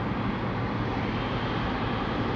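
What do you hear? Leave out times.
Boeing 777 freighter's twin GE90 jet engines running at low taxi thrust. The sound is a steady rushing hum with a thin high whine, slowly growing louder as the aircraft turns toward the listener.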